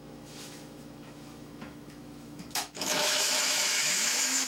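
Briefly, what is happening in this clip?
Countertop blender shredding raw carrot pieces.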